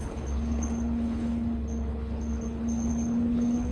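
Interior of a TTC city bus in motion: low engine and road rumble with a steady drivetrain hum whose pitch rises slightly near the end.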